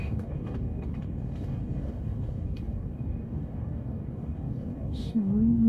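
Steady low rumble of city street traffic and background noise, with a few faint clicks. About five seconds in, a person's voice starts up over it.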